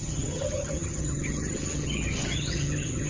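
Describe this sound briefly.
Outdoor insect and bird ambience: a steady high-pitched insect drone, with a bird's short rising chirps a few times, over a low rumbling noise.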